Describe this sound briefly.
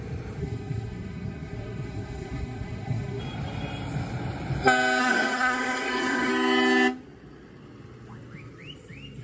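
Tractor diesel engines running as a convoy of tractors drives past close by.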